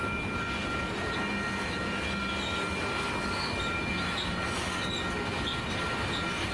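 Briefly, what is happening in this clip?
Tank cars of an oil train rolling past at a grade crossing: a steady rumble of wheels on rail, with high, wavering wheel squeal over it.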